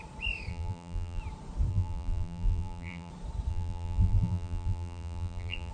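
Ash-throated flycatcher calling: four short calls, a second or more apart. Beneath them run a low, irregular rumble, which is the loudest sound, and a faint steady hum.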